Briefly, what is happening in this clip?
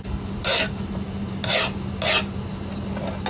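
Steel ball and roller bearings clinking and clanking as they are handled and set down on a wooden workbench.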